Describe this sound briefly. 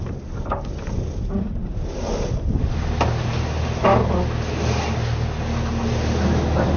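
Sail handling on a catamaran as the mainsail is lowered: lines squeak and click through the deck gear over wind and water noise.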